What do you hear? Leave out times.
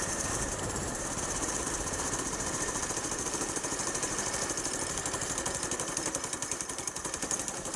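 Go-kart's Predator single-cylinder engine running steadily while under way.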